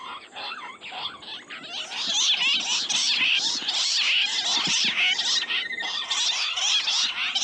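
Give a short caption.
Bush quails calling.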